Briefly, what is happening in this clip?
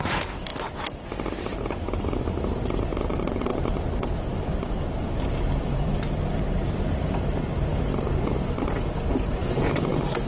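Car engine running at low speed, heard from inside the cabin as a steady low rumble, with a few short knocks and rustles.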